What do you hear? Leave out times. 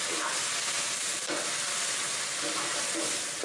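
Fish balls and bamboo shoots sizzling steadily in a stone-coated wok as they are stir-fried.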